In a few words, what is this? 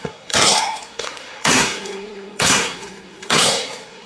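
rifle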